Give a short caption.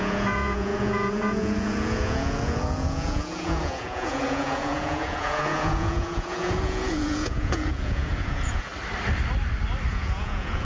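BMW 335i's N54 twin-turbo straight-six, fitted with upgraded 19T turbos, heard from inside the cabin.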